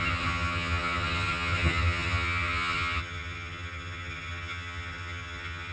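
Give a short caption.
Off-road trail motorbike engine running under way on a rough dirt trail, heard muffled from a helmet-mounted camera.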